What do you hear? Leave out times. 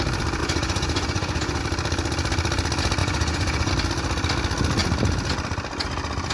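Plate compactor with a Robin engine running steadily as its vibrating plate compacts sandy soil.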